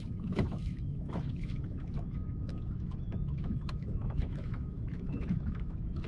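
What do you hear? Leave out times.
Small waves slapping and knocking against a bass boat's hull, with wind rumbling on the microphone.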